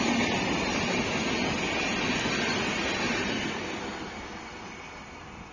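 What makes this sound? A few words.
train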